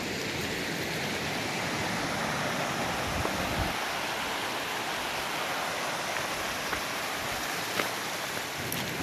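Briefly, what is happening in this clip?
Small mountain creek rushing steadily over rocks and little cascades, with a few sharp clicks now and then.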